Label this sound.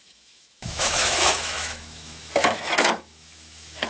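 aluminium foil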